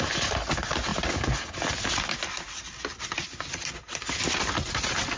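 A folded paper instruction sheet rustling and crinkling as it is unfolded by hand, with many small crackles throughout.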